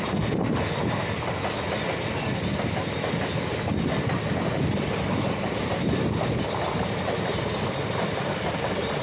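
Indian Railways passenger train coaches passing at speed: a steady rumble of wheels on rail, with repeated louder clacks as the wheels run over the rail joints.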